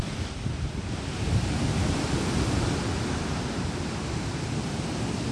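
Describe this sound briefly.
Wind rumbling on the microphone over a steady outdoor noise haze.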